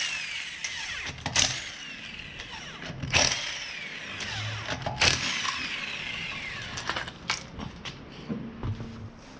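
Power tool working the wheel's lug nuts loose, in short bursts about every two seconds, each followed by the motor's whine falling in pitch as it winds down.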